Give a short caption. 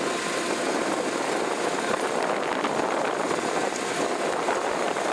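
UTV engine running steadily while the machine drives across a muddy field, with faint engine tones drifting slightly in pitch as its speed varies.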